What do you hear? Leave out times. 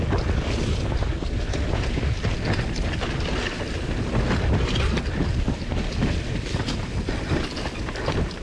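Heavy wind buffeting on the microphone of a mountain bike ridden at speed, with a constant clatter of rattles and knocks from the bike over rough trail.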